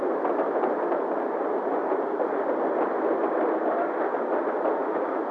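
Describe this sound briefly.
Steady rumble of a moving train and an old open car driving alongside it.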